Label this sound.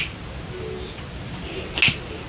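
finger snap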